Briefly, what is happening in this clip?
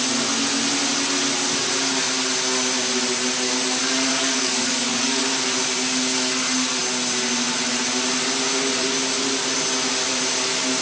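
SK450 quadcopter hovering: its four electric motors and propellers make a steady buzzing whir whose pitch wavers slightly as the throttle is adjusted.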